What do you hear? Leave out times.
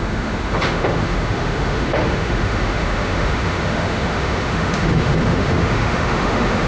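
Scattered metal clicks and knocks from hand work on a car's engine bay.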